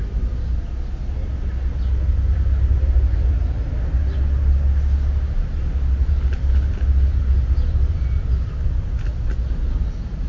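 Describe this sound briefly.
Birds in a garden.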